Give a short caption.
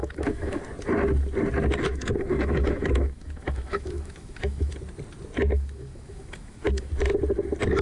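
Underwater sound picked up by a submerged camera: a low rumble of moving water with many sharp clicks and crackles, and some low wavering tones.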